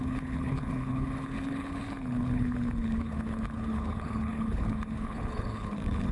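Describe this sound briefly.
Cadet kart's small single-cylinder two-stroke engine at racing speed, heard from on board, its pitch climbing along the straights and dropping away into the corners several times, with wind rushing over the microphone.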